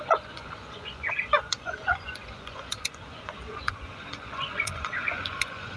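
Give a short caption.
Rose-ringed parakeets calling while feeding.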